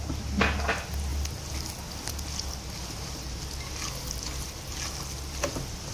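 Black plastic spatula stirring soaked broad beans and grated coconut in a stainless steel pot, with scattered scrapes and knocks against the pot, the loudest just under a second in. Under it runs a steady low hum and a faint hiss.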